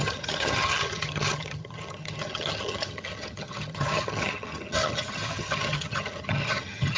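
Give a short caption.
Paper wrapper on a burrito crinkling and crackling as it is handled and bitten into, with bites and chewing close to the microphone.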